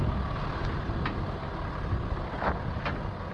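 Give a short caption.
Land Rover Discovery 4 crawling slowly along a rocky gravel track: engine running steadily, tyres crunching over stones.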